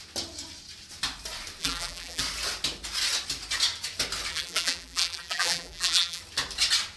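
Sand-cement mortar flung by hand onto a ceiling, landing as a rapid, irregular run of wet slaps and spatters that gets busier from about a second in, along with hand scoops from a metal mortar pan.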